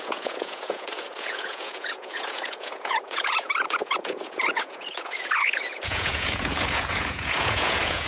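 Coconut palm leaves rustling and crackling as they are handled, with scattered small clicks. A little over halfway through, the background changes suddenly to a low rumble, and there is a sharp knock near the end.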